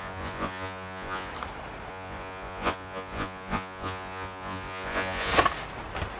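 Cardboard shipping box being opened by hand: a utility knife cutting the packing tape, cardboard flaps rustling and knocking in irregular clicks, then bubble wrap crinkling near the end as an item is pulled out.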